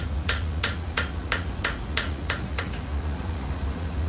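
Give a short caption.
Ball-pein hammer striking a thin, red-hot 8 mm bar on an anvil in a steady run of light metal-on-metal blows, drawing the bar down.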